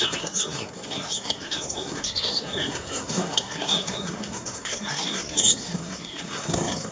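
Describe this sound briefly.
Masked finches in a wire cage calling with many short, high chirps.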